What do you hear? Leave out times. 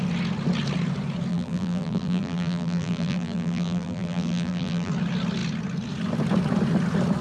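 A P-38 Lightning's twin Allison V-1710 V12 piston engines droning during a low flypast.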